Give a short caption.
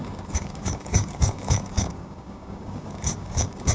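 Small spinning reel being wound.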